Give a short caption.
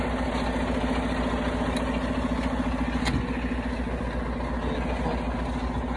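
Semi-truck diesel engine idling steadily with a low hum, with a few sharp knocks over it.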